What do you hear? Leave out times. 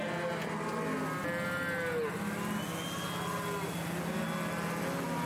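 Several calves bawling over one another in long calls that rise and fall in pitch, with a steady low hum underneath.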